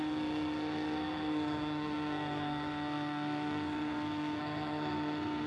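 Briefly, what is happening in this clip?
Big Stick 60 RC model plane's engine running steadily in flight.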